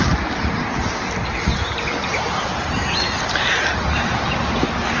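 Soft footsteps walking across a grass lawn over a low, steady outdoor background noise, with a few dull thumps at the start and one about one and a half seconds in.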